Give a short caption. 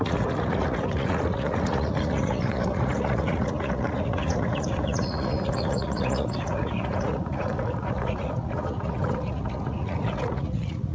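Water trickling and churning around a radio-controlled model yacht as it runs slowly across calm water, with a faint steady hum from its motor.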